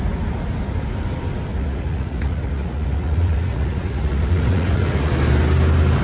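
A low, steady outdoor rumble that grows louder over the last couple of seconds.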